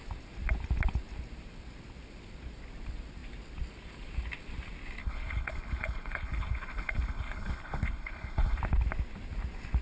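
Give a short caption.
Mountain bike riding over a gravel dirt road, picked up by a GoPro on the bike or rider: a steady low rumble of tyres and vibration.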